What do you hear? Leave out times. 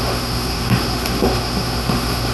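Golden retriever chewing and tearing a cardboard cereal box: about half a dozen short, sharp rips and crunches.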